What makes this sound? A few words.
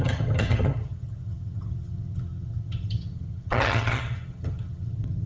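handling noise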